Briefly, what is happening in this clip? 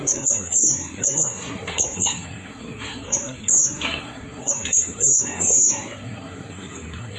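Small minivet (mantenan mini) singing: thin, high, down-slurred notes given in quick runs of two to four, repeated over and over.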